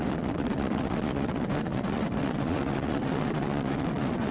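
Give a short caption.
Motorcycle riding at highway speed: a loud, steady rush of wind over the bike-mounted microphone mixed with the engine's drone.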